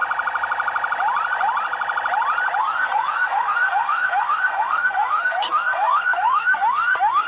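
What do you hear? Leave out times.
Several vehicle sirens sounding at once, overlapping.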